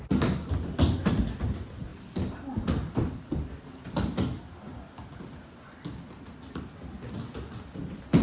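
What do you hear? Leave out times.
Repeated heavy thuds and slaps of bodies hitting the mats as aikido partners are thrown and take breakfalls.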